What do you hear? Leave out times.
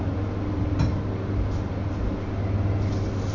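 Kitchen handling sounds over a steady low hum.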